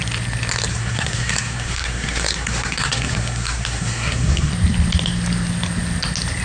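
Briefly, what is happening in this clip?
Several cats crunching dry kibble, a dense irregular patter of small crisp crunches, over a steady low hum.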